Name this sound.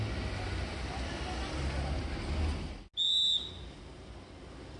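vehicle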